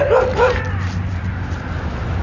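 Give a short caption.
Miniature schnauzer barking in four quick bursts of a few short barks each.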